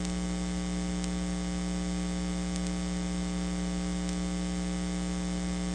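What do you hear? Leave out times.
Steady electrical hum with a constant hiss underneath, unchanging throughout, on a blank stretch of recording with no programme sound.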